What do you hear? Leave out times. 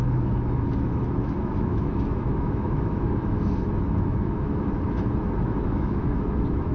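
Steady cabin noise inside a Boeing 737 MAX 9 taxiing after landing: its CFM LEAP-1B engines run at taxi idle under a low rumble, with a faint steady whine.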